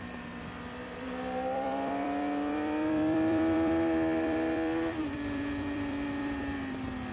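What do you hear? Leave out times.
Yamaha R6 RJ15's 599 cc inline-four engine heard raw from the rider's seat, revving hard and rolling off as the bike rides through bends. Its pitch climbs and falls with the throttle, with sudden steps at gear changes, over steady wind rush.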